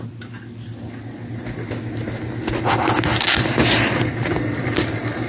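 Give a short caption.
Scattered light clicks and a few brief rustles.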